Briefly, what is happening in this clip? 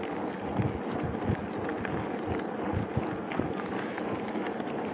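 Mountain bike rolling along a cracked asphalt path: a steady rush of tyre and riding noise with frequent small rattles and clicks from the bike, and two louder knocks late on.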